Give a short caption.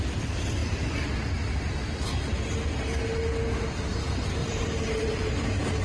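Double-stack intermodal freight train rolling past, its loaded well cars making a steady low rumble on the rails.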